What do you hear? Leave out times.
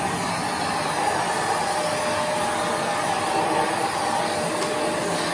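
Shark Rotator Pro ZU782 upright vacuum in Lift-Away mode running steadily for a sound check.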